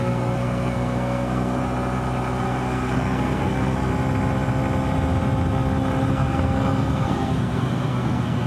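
Small 10-horsepower motorcycle engine pulling at wide-open throttle, its note steady and rising slightly. About three-quarters of the way through it drops away as the throttle is rolled off.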